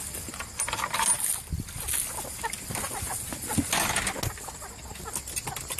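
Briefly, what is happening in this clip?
Backyard chickens clucking in short, scattered calls, with a few clicks and rustles between them.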